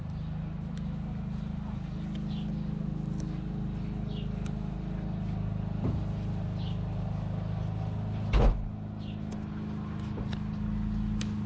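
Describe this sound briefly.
Steady low hum of an idling engine.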